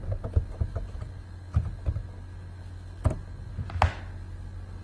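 Computer keyboard keys clicking in irregular, scattered keystrokes as text is typed, the loudest click about four seconds in, over a steady low electrical hum.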